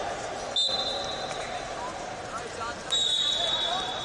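Referee whistles over the chatter of a busy wrestling hall: one short, sharp blast just under a second in, then a longer blast starting about three seconds in.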